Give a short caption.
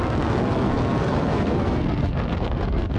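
Freefall wind blasting over the camera's microphone.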